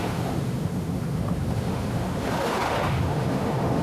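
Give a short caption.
Small waves of a calm sea washing onto a sandy beach.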